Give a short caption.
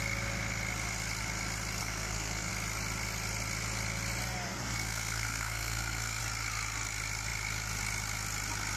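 Diesel tractor engines, an Eicher 380 and a Deutz-Fahr 45, running hard under load as they pull against each other in a tug-of-war: a steady, continuous drone.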